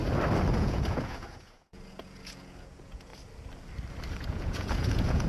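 Wind buffeting the microphone of a helmet-mounted action camera, with the mountain bike's tyres rumbling over a dirt trail during a fast downhill run. The sound cuts out abruptly about one and a half seconds in, comes back quieter, then builds steadily as speed rises.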